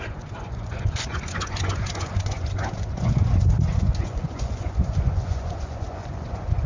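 Dogs' claws and paws clicking and pattering on a concrete driveway as they run, a flurry of quick clicks in the first couple of seconds, thinning out after, over a steady low rumble.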